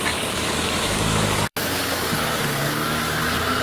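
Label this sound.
pickup truck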